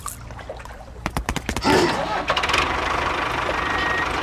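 A tractor engine starting: a quick run of clicks about one and a half seconds in, then the engine catching and running steadily. A short high beep comes near the end.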